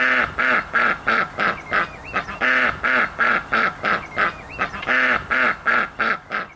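A flock of ducks and geese calling: short quacks and honks repeated several times a second, overlapping, with louder runs throughout.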